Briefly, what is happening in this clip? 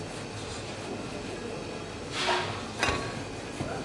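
A large kitchen knife cutting through baked flatbread onto a plastic cutting board.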